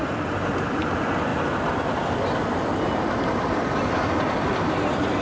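Steady outdoor din of a city square, an even background noise with a voice faintly under it.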